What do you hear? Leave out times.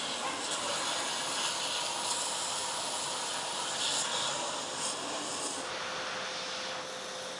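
Shakti S3 electric pressure washer running, its high-pressure water jet spraying with a steady hiss.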